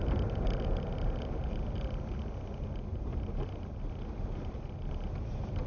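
A car driving slowly, heard from inside the cabin: a steady low engine and tyre rumble, easing off slightly in the middle and picking up again near the end.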